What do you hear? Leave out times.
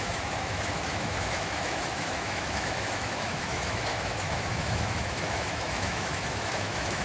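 A steady rushing hiss at an even level.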